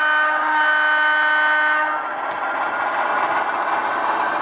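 An HO-scale model diesel locomotive's DCC sound decoder sounding its horn in one steady blast that cuts off about two seconds in, over the decoder's diesel engine sound, which keeps running after it.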